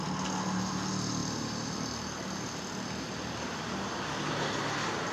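Honda CBR1000RR Fireblade's inline-four engine idling steadily through an aftermarket SC Project exhaust, swelling a little near the end.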